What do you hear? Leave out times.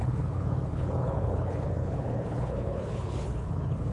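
Four Wright R-1820 Cyclone nine-cylinder radial engines of a B-17G Flying Fortress in flight, droning steadily as the bomber passes.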